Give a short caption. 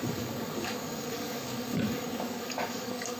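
Honeybees buzzing as a steady low hum, with scattered small clicks and taps from handling.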